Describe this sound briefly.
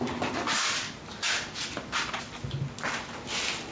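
A series of irregular short rustling and scuffing noises, about eight in all.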